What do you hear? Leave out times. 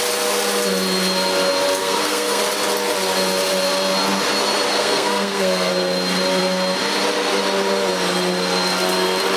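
Goblin bagless upright vacuum cleaner running on carpet, pushed forward and back over dirt. It is a steady motor hum with a thin high whine.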